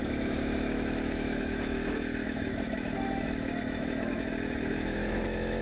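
Motorized bicycle's small two-stroke engine running while riding, still cold after sitting. Its pitch climbs in the second half as it picks up speed.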